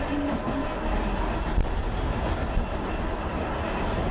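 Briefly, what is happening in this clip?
Hankai Tramway Mo 351-series tram running along the track, its nose-suspended traction motors and gears humming over the wheel and rail noise.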